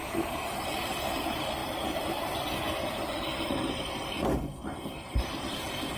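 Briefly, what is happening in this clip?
Steady bubbling of submerged air stones in a water-filled plastic tote, the bubbles popping at the surface.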